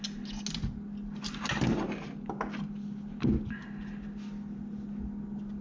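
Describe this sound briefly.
Scattered clicks and knocks of a metal drive bracket and a plastic external hard-drive enclosure being handled and fitted together on a wooden desk.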